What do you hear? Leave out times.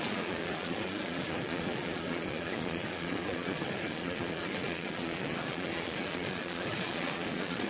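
Freight train of container wagons rolling past at speed, a loud steady rumble of wheels on rail with scattered clicks.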